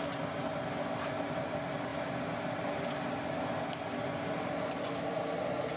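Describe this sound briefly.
Steady mechanical hum of kitchen machinery with a constant droning tone, and a few faint light ticks, such as a spoon touching the pot.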